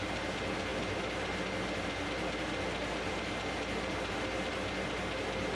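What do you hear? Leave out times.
MBO T49 buckle paper folder running at full speed, feeding and letter-folding sheets: a steady, dense mechanical clatter of rollers and belts with a constant high whine.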